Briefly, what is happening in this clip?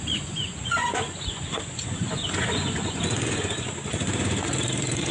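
Motorcycle engine running low and uneven.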